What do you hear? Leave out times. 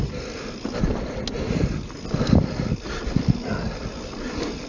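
Mountain bike rolling down a dirt singletrack: steady tyre noise on packed dirt, with irregular rattles and knocks from the bike over bumps.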